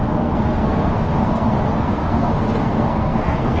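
Steady drone of a moving city bus heard from inside the cabin: engine and tyre-on-road noise running without a break.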